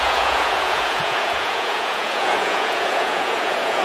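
Large arena crowd's steady, dense noise, thousands of voices blended with no single voice standing out.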